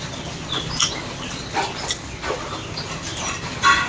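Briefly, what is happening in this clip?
Someone eating chicken biryani with his hands: quiet chewing and mouth sounds, with small clicks as fingers pick chicken out of a steel bowl of gravy.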